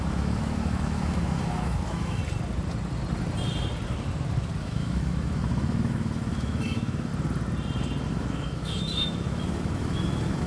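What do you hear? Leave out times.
Road traffic noise: a continuous rumble of vehicle engines and tyres.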